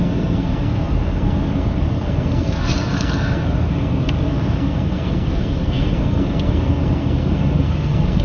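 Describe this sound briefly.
Steady low rumble of a car's engine and tyres heard inside the cabin as the car rolls slowly under braking.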